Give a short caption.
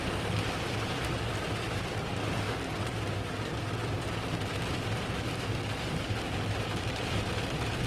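Heavy rain mixed with hail pelting a car's roof and windshield, heard from inside the cabin as a steady, dense drumming, with the low hum of the moving car underneath.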